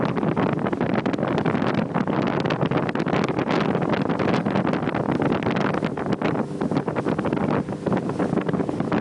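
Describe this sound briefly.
Wind buffeting the microphone on a ski boat under way, over the steady run of the boat's engine and the rush of its wake.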